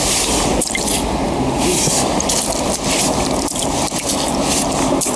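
Wet perch being pushed and slid by hand across slushy ice, with irregular scraping, squelching swishes and small slaps, over a steady low rush of noise.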